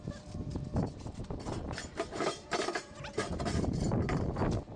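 Metal deflector plate clanking and scraping against the metal inside a Lone Star Grillz insulated vertical cabinet smoker as it is worked into its slot, a run of repeated knocks and clinks.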